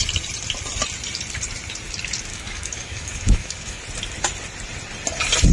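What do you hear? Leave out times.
Rohu fish pieces frying in hot oil in a kadai: a steady sizzle with a couple of sharp knocks against the pan.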